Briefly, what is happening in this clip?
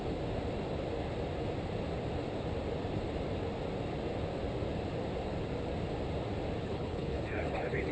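Steady cockpit noise of an Airbus A330-300 in flight, a constant low rushing of airflow and engines, with indistinct voices over it several times.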